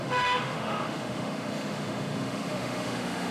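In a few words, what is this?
ATV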